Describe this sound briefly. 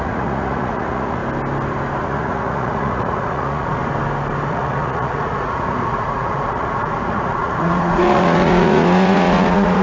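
Ferrari 430 Scuderia's 4.3-litre naturally aspirated V8 heard from inside the cabin, running at a steady cruise.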